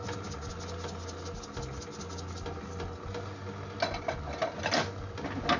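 A steady low hum under fast, even ticking, about five ticks a second, which dies away about two and a half seconds in. After that come a few sharp clicks and taps from small toy pieces being handled, the loudest about four and a half seconds in.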